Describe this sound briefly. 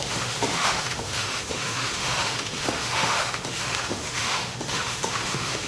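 Gloved hands mixing grated zucchini with gram flour in a stainless steel bowl: repeated soft, irregular squishing and rustling strokes, over a low steady hum.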